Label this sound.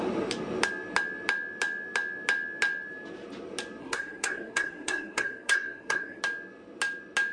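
hammer on anvil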